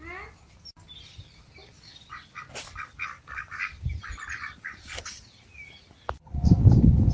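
Domestic white ducks quacking in a quick run of short, nasal calls. About a second before the end a loud low rumbling noise cuts in suddenly and covers them.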